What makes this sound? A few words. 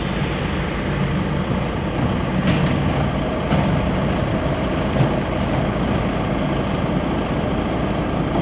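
heavy machinery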